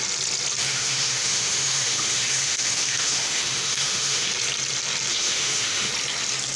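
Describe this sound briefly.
Water running steadily into a tank, a constant splashing hiss.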